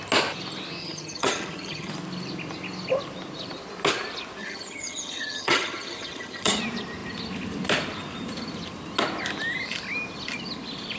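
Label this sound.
axe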